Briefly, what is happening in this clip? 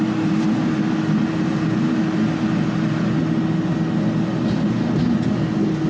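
Bus engine and road noise droning steadily from inside the cabin at highway speed.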